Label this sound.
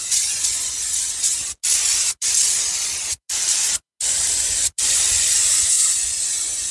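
aerosol spray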